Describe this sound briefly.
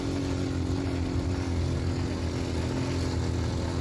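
Quad bike engine running at steady throttle.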